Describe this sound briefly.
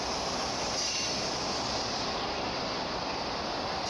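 A long rake of locomotive-hauled passenger coaches passing without stopping: a steady rush of wheel and rail noise.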